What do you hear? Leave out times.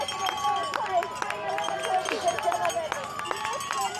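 Spectators' voices overlapping in steady chatter and calls, with scattered sharp taps through it.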